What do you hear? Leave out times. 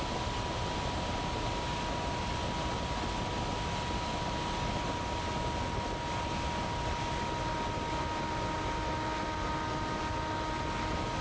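Model flying wing in flight, heard from on board: a steady motor-and-propeller whine over a constant rush of wind noise.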